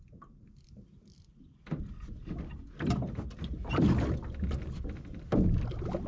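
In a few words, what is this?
splashing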